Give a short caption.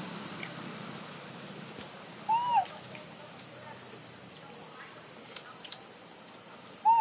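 Steady high-pitched drone of insects.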